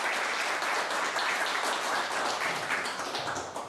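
Audience applauding: dense, steady clapping that tails off slightly near the end.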